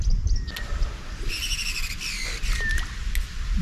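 A bird calls once, a short high call of under a second about one and a half seconds in, over a low steady rumble. Two sharp clicks fall about a second in and near the end.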